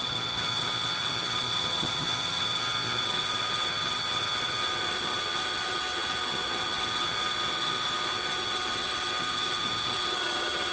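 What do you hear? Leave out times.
Electric motor and pusher propeller of a Bixler 3 model plane running in flight, heard as a steady buzzing whine. Its pitch shifts slightly several times.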